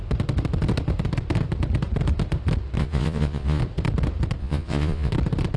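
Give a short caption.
Vedikettu fireworks barrage: a dense, rapid string of firecracker explosions whose cracks run together without a break.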